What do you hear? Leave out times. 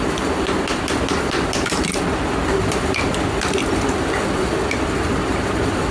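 Hard, brittle slabs of roasted multani mitti (fuller's earth clay) clicking and clattering against each other as gloved hands shift them and break off layers. The sharp clicks come in three clusters.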